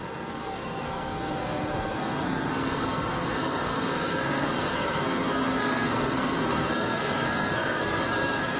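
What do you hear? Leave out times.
Large tractor running steadily under load while pulling a planter across the field, heard close at the rear hitch.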